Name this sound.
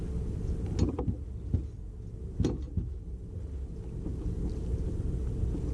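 kayak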